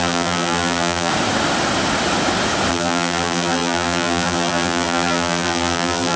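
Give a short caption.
Waterfall pouring over a broad rock slab: a steady, loud rush of falling white water with no let-up.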